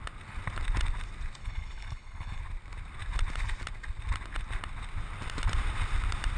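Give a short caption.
29-inch Scott Scale hardtail mountain bike riding fast over loose gravel and dry leaves: steady tyre noise with frequent sharp clicks and rattles from the bike over bumps, and a low wind rumble on the microphone.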